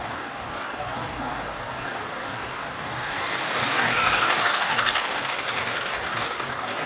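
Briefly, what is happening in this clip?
Model railway train running along the layout track, its wheels clicking over the rail joints.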